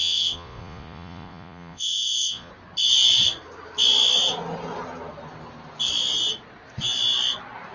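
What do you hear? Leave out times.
Fire alarm beeping high-pitched in the temporal-three evacuation pattern.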